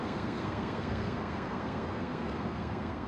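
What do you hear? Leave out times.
Freight train of tank cars rolling past close by: the steady, loud rumble and rattle of steel wheels on the rails.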